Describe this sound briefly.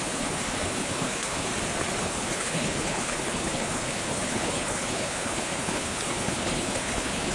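Small mountain creek rushing and splashing over boulders in little cascades: a steady, unbroken water rush.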